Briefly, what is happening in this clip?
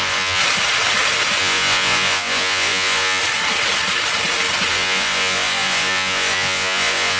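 Chicken pieces frying in a pan, a steady sizzle.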